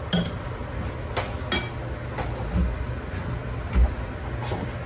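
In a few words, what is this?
spoon on dishes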